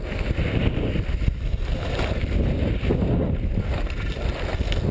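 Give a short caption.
Wind buffeting a GoPro action camera's microphone while skiing fast downhill, mixed with the hiss and scrape of skis on groomed snow.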